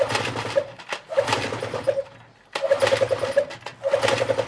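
Hangkai 15 hp two-cylinder two-stroke outboard being pull-started again and again with the choke half closed, about one pull a second. Each pull cranks the engine in a short burst of rapid pulses; the engine coughs but does not keep running.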